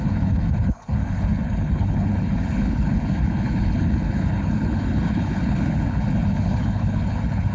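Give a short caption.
Eurocopter AS350 B2 helicopter's single turboshaft engine and rotor running steadily on the ground before lift-off.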